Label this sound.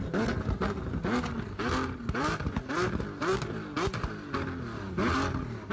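car engine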